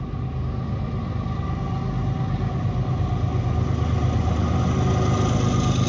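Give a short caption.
Canadian Pacific diesel freight locomotive engine running as the train approaches and passes close below. Its steady low drone grows louder throughout.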